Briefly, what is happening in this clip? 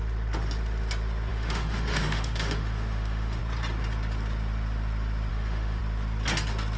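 Diesel engines of a crawler excavator and a loaded dump truck running steadily at idle, a low even hum that does not rev. Scattered sharp cracks and knocks come over it.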